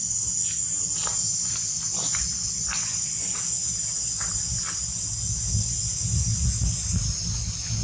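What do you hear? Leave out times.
Steady, high-pitched chorus of insects, with short faint clicks and chirps scattered through it.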